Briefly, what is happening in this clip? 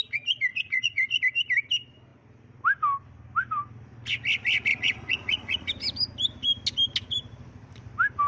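Male cucak ijo (greater green leafbird) singing hard: a string of varied phrases made of fast rattling trills, chattering runs and short whistles that slide down in pitch, with brief pauses between phrases.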